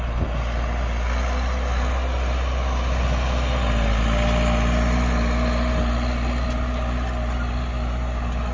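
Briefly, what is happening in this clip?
Farm tractor's diesel engine running steadily under load while pulling a tillage harrow across a field.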